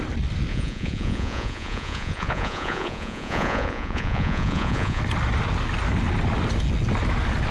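Wind buffeting the microphone over the rolling noise of a mountain bike riding fast down a dirt trail, with short clicks and clatters from the bike running through it.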